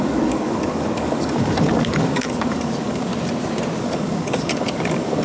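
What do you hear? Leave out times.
Taxi cabin noise on the move: the steady low rumble of engine and tyres on the road.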